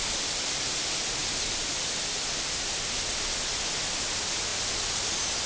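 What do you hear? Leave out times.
Wind blowing through tall meadow grass and trees: a steady rushing hiss with an uneven low rumble underneath.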